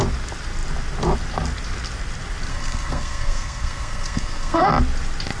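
Underwater ambience picked up by a camera in its housing: a steady low rumble with a faint crackling patter, broken by a few short watery bursts and a louder wavering gurgle about four and a half seconds in.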